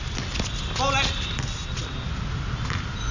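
Basketball being dribbled on an outdoor hard court: a run of sharp bounces, over a steady low rumble.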